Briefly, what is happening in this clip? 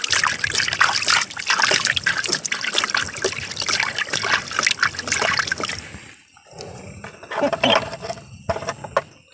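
Hands scooping and splashing shallow muddy water.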